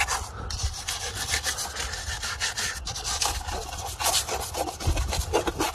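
Bristle brush scrubbing engine degreaser over an engine's rocker cover in quick, repeated back-and-forth strokes.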